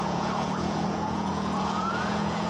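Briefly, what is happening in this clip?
Steady road-traffic noise with an emergency-vehicle siren wailing: its pitch rises and falls slowly.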